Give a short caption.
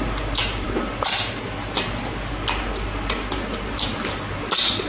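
Close-miked eating by hand of soft fufu with egusi soup.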